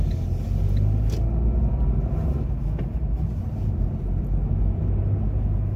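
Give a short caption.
Car engine and road noise heard from inside the cabin while driving, a steady low drone.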